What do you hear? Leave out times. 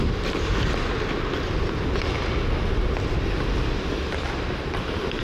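Ice hockey skating and puck play: skate blades scraping the ice, with sharp cracks of sticks striking pucks and pucks hitting the boards scattered throughout. A low wind rumble on the microphone comes and goes while skating.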